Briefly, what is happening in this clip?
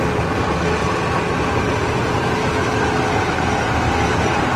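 Somkid Karnchang rice combine harvester's engine running steadily.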